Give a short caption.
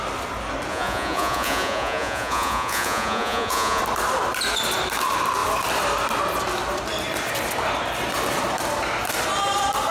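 Pickleball paddles striking a hard plastic ball during rallies: repeated sharp pops at an irregular pace, over crowd chatter.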